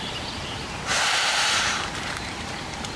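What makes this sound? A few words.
air puffs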